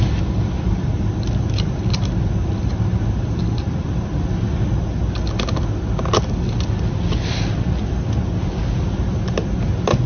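Scattered small clicks and taps of a spudger and a precision screwdriver against the open laptop's internal parts, the sharpest click near the end, over a steady low hum.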